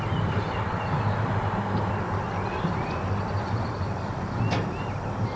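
Steady open-air background noise with a low hum, and faint chirps of small birds scattered throughout. A single sharp click comes near the end.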